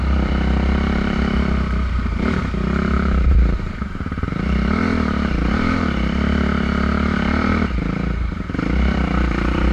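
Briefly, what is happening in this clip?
Yamaha YZ450F dirt bike's single-cylinder four-stroke engine running at trail speed.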